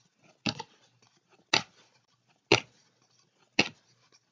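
Football trading cards being sorted one at a time by hand, each card giving a sharp click: four clicks about a second apart, with fainter card ticks between.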